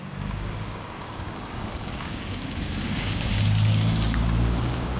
Sound effects > Vehicles
toyota yaris
Car, Tampere, field-recording